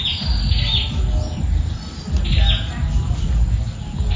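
A bird calling: a short phrase of high, falling chirps, repeated three times about two seconds apart, over a low rumble.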